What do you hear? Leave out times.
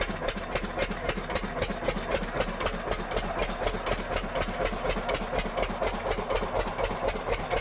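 1975 10-horsepower single-cylinder stationary diesel engine with twin flywheels running steadily under belt drive, its firing an even, rapid thudding beat that does not change speed.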